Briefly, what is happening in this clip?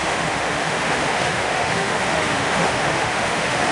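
Heavy rain falling steadily on the leaves of a flowering pomegranate tree, an even hiss.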